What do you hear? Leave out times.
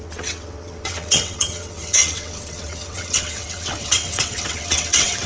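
Metal balloon whisk whisking béchamel sauce in a stainless steel pot.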